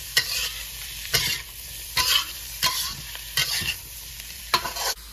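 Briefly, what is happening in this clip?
A spatula scraping and knocking against a wok while stir-frying diced Chinese sausage, shiitake mushrooms and dried shrimp in hot oil, with a steady sizzle underneath.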